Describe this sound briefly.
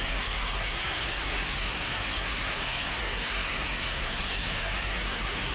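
Steady rushing noise with a low, unsteady rumble underneath and no distinct events.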